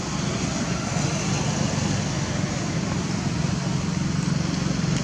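A motor vehicle engine running: a steady low hum under broad noise, slowly getting louder.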